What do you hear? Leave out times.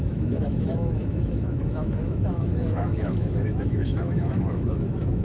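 Vande Bharat Express train running, heard inside the coach: a steady low rumble with scattered faint clicks.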